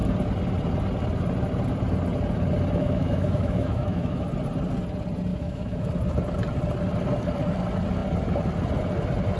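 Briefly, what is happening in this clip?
Golf cart being driven: a steady low motor hum and rumble with tyre and wind noise.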